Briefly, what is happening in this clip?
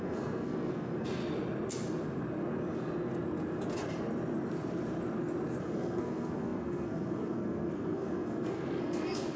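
Steady, loud machine hum with a strong low tone, typical of a laser welder's water chiller and cooling fans running, with a few sharp clicks over it.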